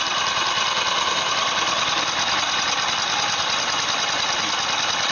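Small slide-valve engine converted from a reciprocating water pump, running fast and steadily on compressed air at about 40 psi: a continuous hiss of exhaust pulses with mechanical clatter, in a rapid even rhythm.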